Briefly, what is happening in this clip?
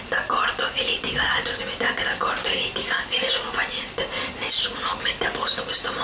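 A woman whispering in Italian, with many crisp, hissing 's' sounds.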